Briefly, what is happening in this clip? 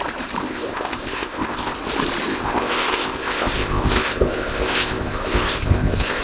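Sea surf washing on the shore, with wind buffeting the microphone.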